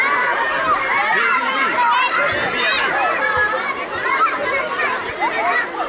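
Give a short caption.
A crowd of children chattering and shouting all at once, a steady overlapping babble of voices with no single speaker standing out.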